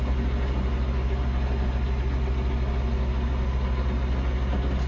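An engine on the boat running steadily: a low, even drone with a rough mechanical whir over it.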